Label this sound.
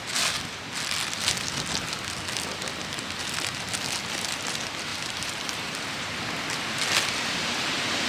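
wind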